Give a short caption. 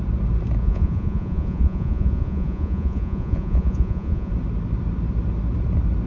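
Car driving along a road: steady engine and tyre noise, mostly a low rumble with no marked changes.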